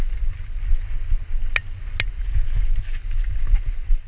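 Mountain bike descending a dirt singletrack: steady low rumble of wind buffeting the action camera's microphone and the bike rolling over rough ground, with two sharp clicks about half a second apart near the middle as the bike rattles over bumps.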